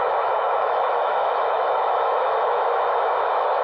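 Steady static hiss from an Icom ID-4100A 2m/70cm transceiver's speaker, its squelch open on a channel where no voice is coming through.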